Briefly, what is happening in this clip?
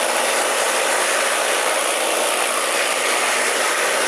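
Hot-water pressure washer's rotary surface cleaner running over a concrete floor.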